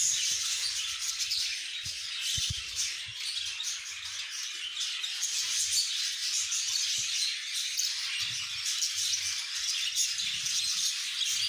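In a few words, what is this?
budgerigar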